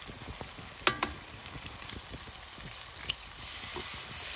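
Eggs frying in a cast iron skillet over a campfire, a steady sizzle that grows a little louder near the end. A single sharp click about a second in.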